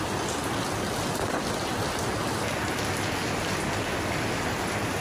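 Heavy rain pouring steadily, an even hiss with a few louder drops about a second in.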